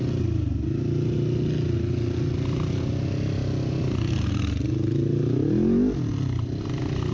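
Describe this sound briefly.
Sport quad (ATV) engine running hard, its pitch rising and falling again and again as the throttle is opened and closed.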